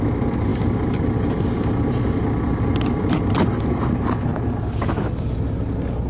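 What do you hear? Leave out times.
Inside a 2002 MCI D4000 coach, its Detroit Diesel Series 60 diesel engine running steadily under a broad road rumble.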